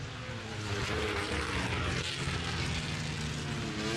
Donington Park Circuit, Derby, United Kingdom - British Motorcycle Grand Prix 2005 ... moto grandprix ...
British Motorcycle Grand Prix 200 ... free practice one ... part two ... one point stereo mic to minidisk ... the era of the 990cc bikes ...